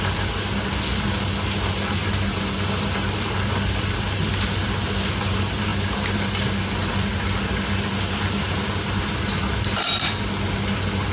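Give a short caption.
Food cooking on the stove with a steady hum and hiss, broken by two sharp clinks of a utensil against cookware.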